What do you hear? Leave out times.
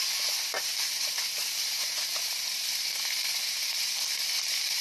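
Chopped fatty pork sizzling steadily in a hot metal wok, stirred with a metal wok spatula that scrapes and clicks against the pan again and again at an uneven pace.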